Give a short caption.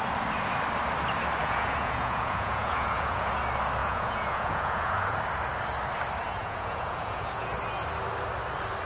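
Steady outdoor background of wind and distant traffic noise.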